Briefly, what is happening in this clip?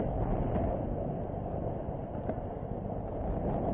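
Plastic sled towed over snow-covered lake ice, a steady loud scraping rumble heard close up from the sled rider, mixed with the Beta Xtrainer 300 two-stroke dirt bike pulling ahead.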